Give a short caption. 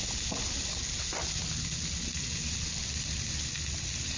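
Burger patties sizzling on a steel grill plate over a wood fire: a steady frying hiss with scattered small pops and crackles.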